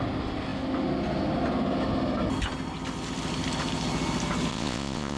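Suction pump running steadily as it draws liquid ballast out of a tractor's rear tire. About two and a half seconds in comes a single sharp, loud pop as the suction pulls the tire's bead off the rim.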